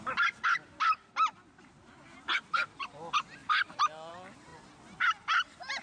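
Small Maltese dogs barking in short, high-pitched yaps, about a dozen in irregular groups, with a brief falling whine a little past three and a half seconds in.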